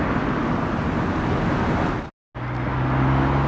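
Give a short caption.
Police car siren.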